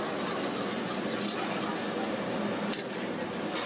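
A paste frying in hot fat in a kadai over a gas burner: a steady sizzle with burner noise, as a metal ladle stirs and strikes the pan twice near the end.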